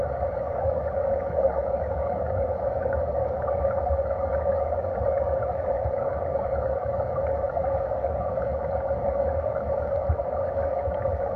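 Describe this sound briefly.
Steady rush and gurgle of stream current heard underwater through a submerged camera, even and unbroken.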